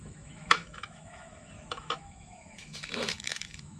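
Instant coffee being made: a sharp clink of a cup about a second in, a few lighter clicks, then the rustle of a coffee sachet being handled near the end.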